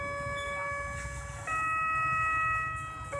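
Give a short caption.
Railway level-crossing warning siren sounding a two-tone hi-lo wail.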